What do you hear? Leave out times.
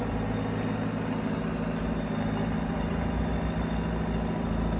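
Diesel engine of a Yanmar 820 rice combine harvester running steadily.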